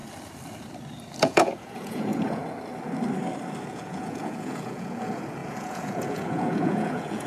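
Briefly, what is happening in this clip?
RC rock crawler's electric motor and gear drivetrain whining steadily while it crawls, its tires grinding and scraping over rock.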